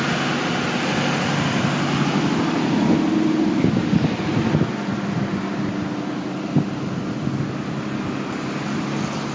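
Steady low mechanical hum under wind buffeting the microphone, gustier around the middle, with a single knock about seven seconds in.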